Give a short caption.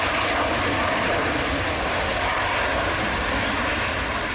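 Boeing 737 business jet's twin CFM56 turbofans running as the jet lands.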